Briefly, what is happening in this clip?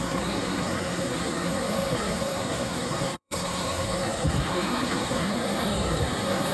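Vacuum cleaner running steadily with a constant whine as its nozzle sucks lint off a commercial dryer's mesh lint screen.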